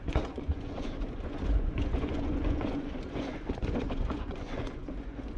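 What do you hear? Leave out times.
Mountain bike descending a dry dirt singletrack: tyres rolling and scrubbing over loose dirt.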